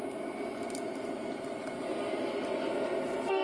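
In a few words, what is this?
model train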